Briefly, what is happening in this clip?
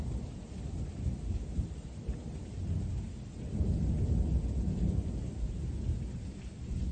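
Heavy rain falling steadily under rolling thunder.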